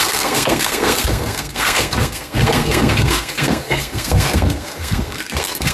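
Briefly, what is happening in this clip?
A plastic bag rustling and crackling as a Rottweiler carries a bag of oranges in its mouth, mixed with a jumble of knocks and thumps.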